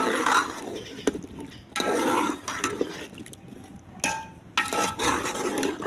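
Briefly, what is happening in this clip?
Metal ladle stirring arvi and potatoes in an aluminium cooking pot, scraping and knocking against the pot in repeated bursts.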